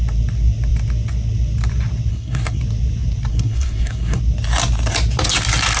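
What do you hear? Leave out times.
Paper sticker handling: scattered light taps and rustles.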